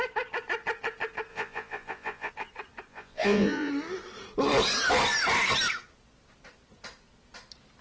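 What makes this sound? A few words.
laughter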